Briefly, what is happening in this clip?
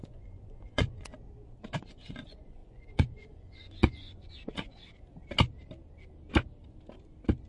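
A metal digging tool knocking and scraping against stones in rocky ground.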